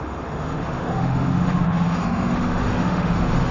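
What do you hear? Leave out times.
2018 Nova Bus LFS diesel city bus heard from inside, under way.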